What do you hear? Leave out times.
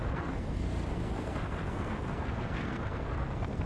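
Benelli Imperiale 400's single-cylinder engine running while the motorcycle rides along, under a steady rush of wind on the microphone.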